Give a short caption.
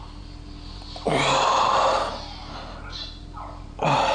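A man's loud, forceful breaths and exhalations as he strains to flex his arms and chest: about four.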